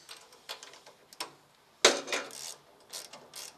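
Hand ratchet clicking as bolts are worked by hand, with scattered metal clicks and one sharp metallic clank about two seconds in.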